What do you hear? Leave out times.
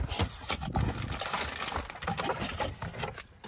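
Packaging being handled: a cardboard parts box opened and a plastic bag crinkling as a new plastic cup holder trim panel is unwrapped.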